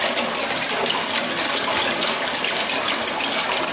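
Small electric underwater thruster running just below the surface of a water-filled sink, churning and splashing the water steadily with a fine crackle. It is running on power from a salt-water fuel cell.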